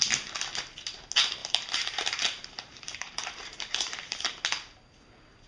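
Trading-card pack wrapper crinkling and crackling in the hands as the pack is opened and handled, stopping about four and a half seconds in.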